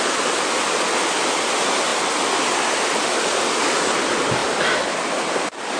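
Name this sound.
river rapids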